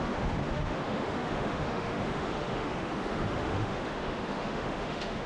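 Steady rushing noise of a river flowing below a suspension footbridge, mixed with wind on the microphone.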